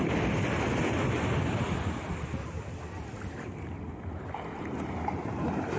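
Sea waves breaking and washing up the shore, one surge at the start and another near the end, with wind buffeting the microphone.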